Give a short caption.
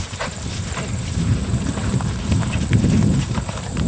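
Thoroughbred horse cantering on grass turf.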